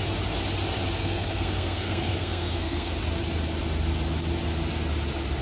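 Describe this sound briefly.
Claas Lexion 660 combine harvester running as it harvests: a steady engine drone under a loud hiss of the threshing machinery, gradually getting quieter. A tractor pulling a grain trailer runs alongside while the combine unloads on the move.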